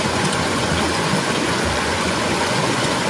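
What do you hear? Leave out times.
Mountain stream running over rocks, a steady rush of water.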